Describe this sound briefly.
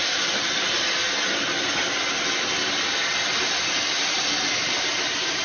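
iRobot Roomba robot vacuum running: a steady, even whirring hiss from its motor and brushes that does not change in level.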